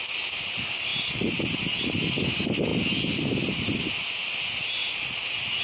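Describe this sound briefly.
A chorus of Kuroiwa tsukutsuku cicadas (Meimuna kuroiwae) calling loudly and steadily, a high shrill drone in several layers.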